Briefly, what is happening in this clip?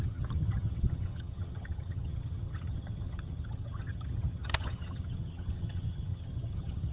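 Outdoor ambience at open bay water: wind rumbling on the microphone.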